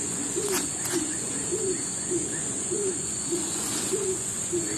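Short, low hooting calls repeated about twice a second, over a steady high insect drone, with a few light clicks.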